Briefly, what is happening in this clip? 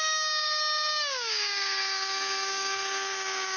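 Handheld pneumatic disc sander spinning free with a high whine.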